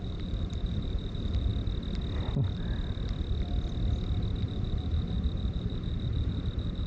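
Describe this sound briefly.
A steady, high-pitched insect trill that goes on without a break, over a low rumble of wind on the microphone.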